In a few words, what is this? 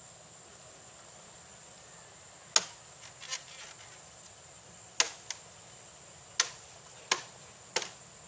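rooster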